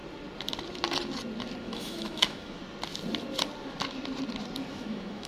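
Tape-covered paper bag crinkling and crackling as fingers handle and unfold it, with irregular sharp crackles; the sharpest comes about two seconds in.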